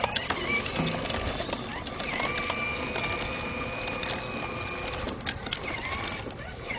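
A battery-powered toy ride-on quad's electric motor and gearbox whine steadily as it drives over pavement. The pitch dips briefly twice in the second half, and there are a couple of sharp clicks just past the middle.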